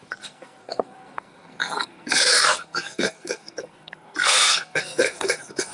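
A man laughing breathily in short, airy bursts, the two loudest about two and a half and four and a half seconds in.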